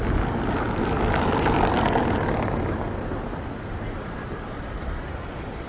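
A vehicle passing by on the street: its noise swells over the first two seconds and fades away by about three seconds in, leaving a steady low rumble of traffic.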